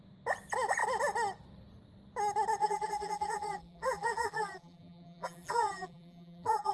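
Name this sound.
rubber chicken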